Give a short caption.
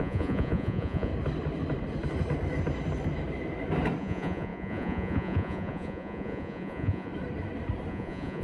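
A Kawasaki R160B subway car running at speed, heard from inside: continuous wheel and rail noise with clickety-clack over the rail joints and a faint steady high tone.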